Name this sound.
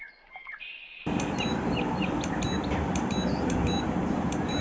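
background noise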